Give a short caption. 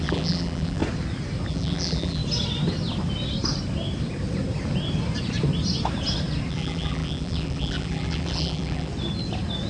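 Birds chirping outdoors, many short high calls following one another throughout, over a steady low background noise.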